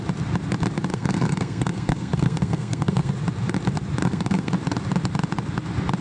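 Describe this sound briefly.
Aerial fireworks bursting overhead in a dense, continuous barrage of rapid crackling and popping.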